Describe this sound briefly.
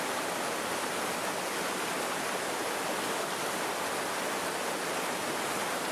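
Small waterfall on a mountain stream pouring into a pool: a steady, unbroken rush of water.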